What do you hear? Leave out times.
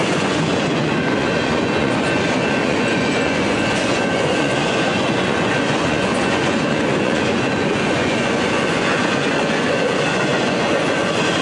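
Canadian National freight train led by a GE C44-9W diesel locomotive, sounding its multi-chime air horn as it approaches, ending in two loud long blasts.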